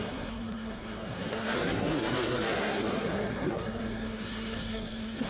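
Sea waves washing against a rocky shore, with wind buffeting the microphone. One wave swells up loudest about one and a half seconds in, and a faint steady low hum runs underneath.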